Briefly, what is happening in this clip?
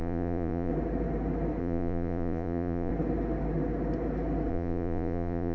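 Steady cabin noise inside an Airbus A321 in flight: the even drone of the jet engines and rushing airflow around the fuselage, with a few faint steady tones running through it.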